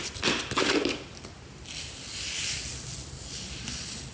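A plastic lid worked off a glass jar with a few sharp clicks and knocks, then tiny foam beads poured from the jar onto slime, a soft, steady, high rustle from about two seconds in.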